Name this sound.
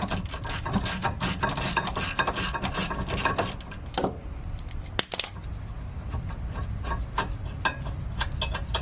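ratchet wrench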